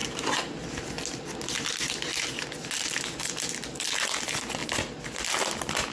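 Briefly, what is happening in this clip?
A Topps Heritage baseball card pack being torn open by hand, its plastic wrapper crinkling in irregular rustles.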